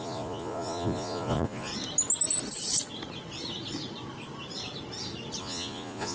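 A baby monkey gives one shrill, high-pitched call about two seconds in, rising and then held for just under a second, the loudest sound here. A single sharp knock comes just before it, and faint birds chirp in the background.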